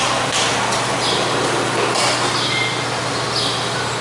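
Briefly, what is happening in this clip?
Steady low hum and hiss of an empty room.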